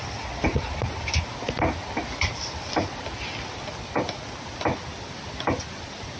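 Fox chewing food, making sharp, irregular clicks about one every half second to a second.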